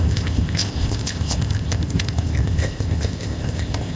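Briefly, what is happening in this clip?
Close-miked chewing and mouth sounds of people eating boiled pork cheek: scattered wet clicks and smacks over a steady low rumble.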